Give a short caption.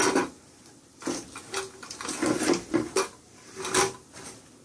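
Upturned plastic cat toy clattering and knocking on a hardwood floor as a cat paws at it.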